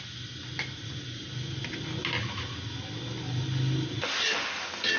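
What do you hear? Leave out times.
A metal spoon stirring chopped onions in oil in a non-stick kadai, with scattered clicks and scrapes against the pan.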